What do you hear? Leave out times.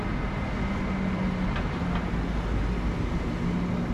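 Busy city street traffic: a steady rumble of engines.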